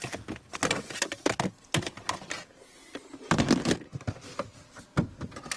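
Camp tableware being fetched and handled: a run of irregular clatters and knocks, with a heavier thump about three and a half seconds in.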